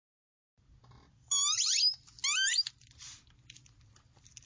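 Rubber squeaky bath toys squeezed under a car tyre, giving two loud squeaks, each well under a second, about a second apart, over a faint low rumble.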